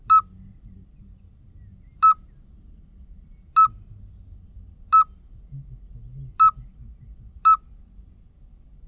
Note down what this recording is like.
Below two rubbish bins, we heard two small Common midwife toad. It's a small frog which makes repetitive tuu tuu tuu tuu. Without experience, you could think it's a Eurasian Scops Owl. But, below a rubbish bin, this could be a problem to find that kind of bird ! The midwife toad has extremely beautiful gold silver eyes. I put the recorder near the frogs, but unfortunately people is speaking at the entrance of the cemetery.